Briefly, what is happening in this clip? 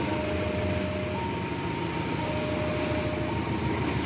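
A diesel-hauled passenger train passing a level crossing while the crossing's warning alarm keeps sounding an alternating two-tone chime. The locomotive's engine swells as it goes by.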